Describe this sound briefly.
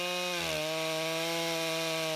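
Two-stroke chainsaw idling, revved up and down a few times.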